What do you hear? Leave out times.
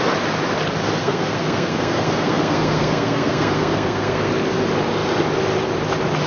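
Motorboat engines running as boats pass at speed: a steady low drone over the sound of wake and surf, with wind noise on the microphone.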